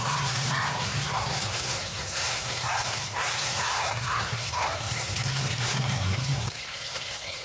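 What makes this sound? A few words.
plastic bag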